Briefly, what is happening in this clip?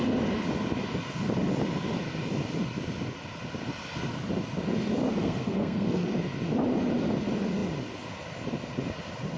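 Edelweiss Air airliner's jet engines running while it taxis: a steady whine made of several high tones over an uneven low rumble.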